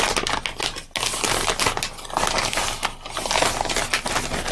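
Zip-top plastic bag crinkling and rustling as it is pulled open and a bundle of dyed wool fibre is drawn out of it.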